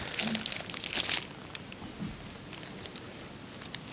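Clear plastic wrapping on a Blu-ray case crinkling and tearing as it is worked at by hand. The crackling is densest in the first second and a half, then thins to a few faint crackles.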